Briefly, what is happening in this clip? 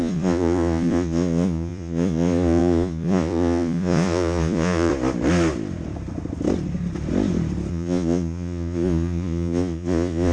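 Honda CRF250R's 250 cc single-cylinder four-stroke engine being ridden hard, its revs rising and falling over and over with throttle and gear changes, with frequent knocks and rattling from the bike over rough ground.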